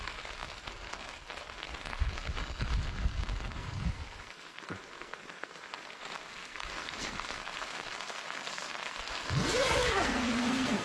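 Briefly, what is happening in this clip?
Steady rain hissing down.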